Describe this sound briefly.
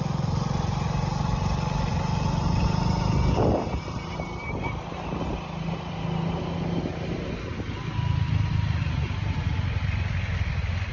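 Small motorcycle engine running while riding, its pitch going up and down with the throttle, with wind buffeting the microphone.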